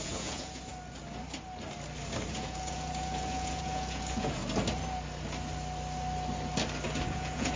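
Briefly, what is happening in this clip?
Brute Force 14-24 firewood processor working, its 26.5 HP Kohler EFI engine and hydraulics running steadily while the chain bar saw cuts logs and the splitter splits the rounds.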